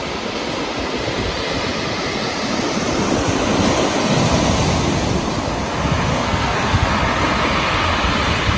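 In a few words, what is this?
ocean waves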